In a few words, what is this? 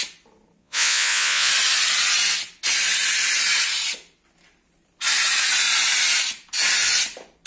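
steam cleaner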